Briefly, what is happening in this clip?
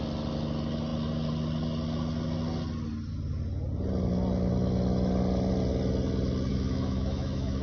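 Scania R 540 truck's 13-litre six-cylinder diesel running steadily through its exhaust as it pulls a loaded double tipper trailer.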